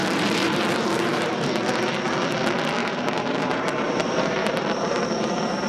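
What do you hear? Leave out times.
Panavia Tornado's twin RB199 turbofans in afterburner as the jet passes overhead and climbs away.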